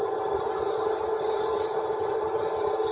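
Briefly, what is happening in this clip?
Steady low hum of room tone, with faint scratching from a dry-erase marker drawing lines on a whiteboard.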